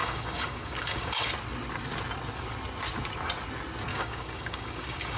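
A utensil clinking and scraping against a stainless-steel pan as braised seafood and vegetables are stirred, with a few light clicks; the sharpest comes about a second in.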